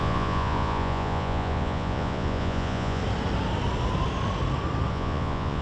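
Street traffic noise with an emergency-vehicle siren wailing, its pitch sliding slowly down, back up and down again.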